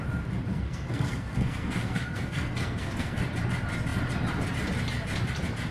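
Konstal 105Na tram running on rails, heard from inside the car: a steady low rumble of wheels and running gear with light rattling, and a thin high whine that comes and goes.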